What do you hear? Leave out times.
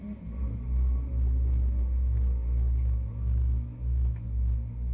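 Porsche GT3 Cup race car's flat-six engine idling with a loud, uneven low rumble, heard from inside the stripped, roll-caged cabin while the car stands still.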